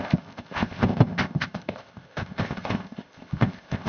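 Frozen chunks of bait meat tipped from a plastic bucket, knocking into wooden trap boxes in a quick, irregular run of hard knocks.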